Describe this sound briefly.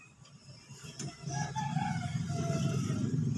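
Scattered light clicks and knocks of cables and connectors being handled on a CRT TV's chassis board.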